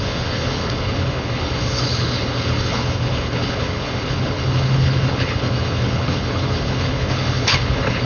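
Can of Great Stuff expanding foam squirting briefly, a faint short hiss about two seconds in, over a steady low hum. A single sharp click near the end.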